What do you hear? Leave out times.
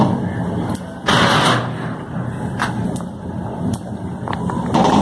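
Rice papad frying in hot oil in a wok, a steady sizzle.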